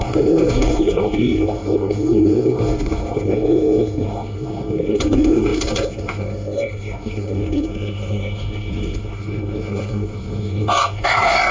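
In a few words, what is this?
pigeon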